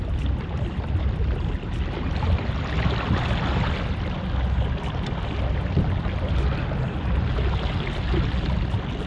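A kayak being paddled across calm water: the splash and wash of paddle strokes over a steady low rumble, with a single sharp knock about three seconds in, likely the paddle tapping the hull.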